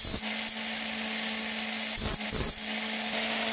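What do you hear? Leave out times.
Electric angle grinder running at speed with a steady whine, while a steel drill bit is ground against its disc in short, repeated touches to sharpen the tip.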